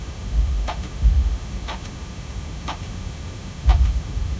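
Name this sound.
clock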